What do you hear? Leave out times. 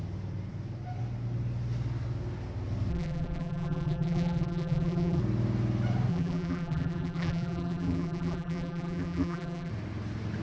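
N gauge model railway running: a steady low hum of the small locomotive motors and wheels on the track.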